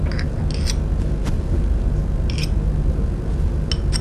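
A metal spoon scraping and clinking against a bowl as butter is scooped out into a frying pan: a handful of short, separate clicks over a low steady hum.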